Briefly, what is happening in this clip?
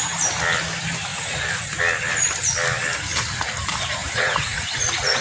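Many birds chirping and calling from the trees over a low rumble.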